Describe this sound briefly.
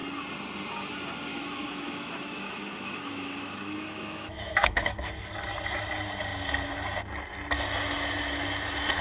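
Hydraulic drive of a 1:8 scale RC Caterpillar 390D excavator whining steadily.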